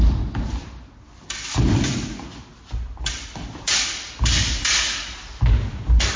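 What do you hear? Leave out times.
Fencing footwork and sabre play: feet stamping and landing on a wooden hall floor and steel sabre blades striking, a quick irregular series of sharp thuds and clacks.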